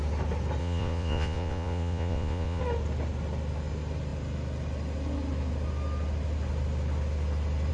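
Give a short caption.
2002 Komatsu D65PX-12 crawler bulldozer's diesel engine running steadily as the machine drives and turns on its tracks.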